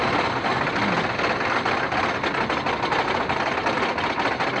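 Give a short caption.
Thunderhead wooden roller coaster's chain lift hauling the train up the lift hill: a steady, rapid mechanical clatter of chain and clicking that keeps an even pace throughout.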